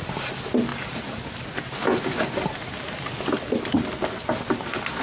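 Metal socket tapping and clicking against a bolt head as it is fitted on to test the bolt's size: a handful of faint, sharp clicks, the loudest about two seconds in.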